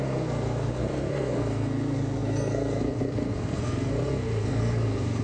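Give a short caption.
Honda CRF300 Rally's single-cylinder engine running as the motorcycle is ridden through deep mud, its revs rising and falling without a break.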